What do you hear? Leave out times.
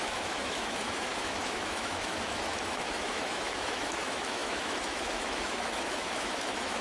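Waterfall: a steady rush of falling water, an even hiss with little low rumble and no breaks.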